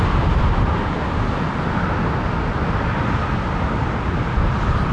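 Wind buffeting the microphone with an uneven low rumble, over a steady hiss of road traffic.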